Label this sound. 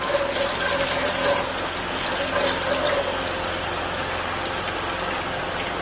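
spatula stirring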